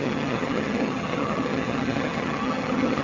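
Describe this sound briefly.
Personal watercraft engine running steadily at high power, driving the water jet of a Flyboard.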